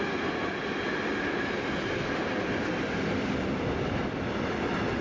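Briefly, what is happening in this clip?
Intermodal freight train passing close by, pulled by a class 193 Siemens Vectron electric locomotive: the wheels of its pocket wagons, many of them empty and some carrying truck trailers, roll and clatter over the rails.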